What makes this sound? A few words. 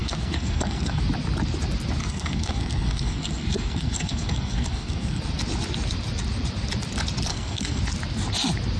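goat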